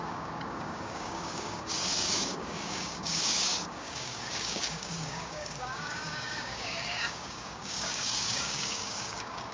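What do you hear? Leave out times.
Paint roller working bitumen blacking onto a narrowboat's steel hull.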